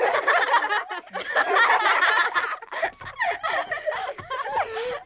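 Human laughter, with choppy, wavering laughing sounds throughout.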